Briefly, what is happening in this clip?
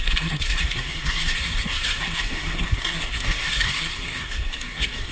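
Mountain bike rolling along a trail of dry fallen leaves: a steady noise of the tyres crunching over the leaves, with low wind rumble on the chest-mounted camera's microphone.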